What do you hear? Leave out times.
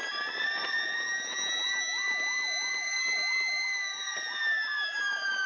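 Several ambulance sirens sounding together.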